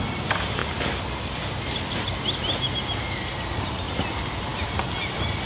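Small birds chirping in short, repeated calls over a steady outdoor background hiss, with a couple of faint clicks about half a second in.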